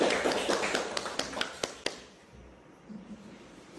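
A small audience clapping, thinning out to a few last separate claps and stopping about two seconds in.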